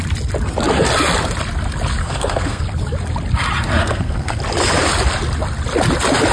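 Water splashing and sloshing beside a boat as a released red drum swims off at the surface, over a steady low rumble. The splashes grow louder and more frequent near the end.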